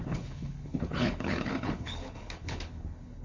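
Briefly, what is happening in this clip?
Footsteps on hardwood floor and handling noise from a phone carried at walking pace.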